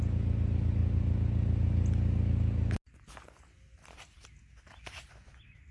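A vehicle's engine running with a steady low hum, cut off abruptly about three seconds in. It gives way to quiet outdoor air with a few faint scattered clicks and rustles.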